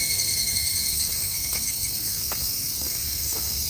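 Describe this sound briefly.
A chorus of cicadas in the trees gives a steady high buzz. A nearer call swells and fades a few times. Footsteps crunch on gravel in between.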